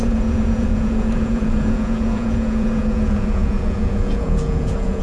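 Inside the cabin of a Canadair CRJ200 regional jet: the steady low rumble of its turbofan engines, with a steady hum that drifts slightly lower in pitch and steps down about four and a half seconds in.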